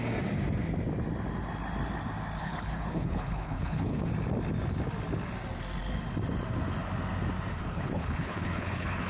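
Heavy vehicle engines running steadily with a low hum as a fire engine tows a bus out of deep snow on a cable. Scattered short crackles come through in the middle.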